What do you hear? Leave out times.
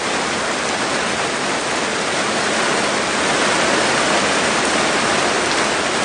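Heavy rain falling steadily, with runoff pouring off the roof eaves onto the muddy ground.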